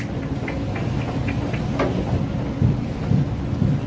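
A low, steady rumble of room noise with a few faint clicks scattered through it.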